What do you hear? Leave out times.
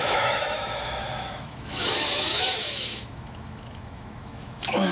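Curtains swished open along their rail in several pulls, with a sharp click among them.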